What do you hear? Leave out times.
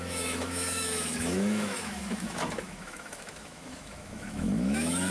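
A lifted Suzuki Jimny's engine revving up and down in repeated surges as the truck crawls through mud and onto a side-slope.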